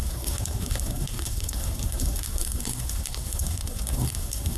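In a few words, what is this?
crackling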